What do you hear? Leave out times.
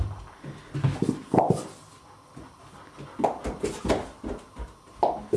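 Border Collie scrambling about in a bathtub, her claws and paws knocking and scraping on the tub as she plays with a tennis ball. The knocks and thumps are sharp and irregular, some coming in quick clusters.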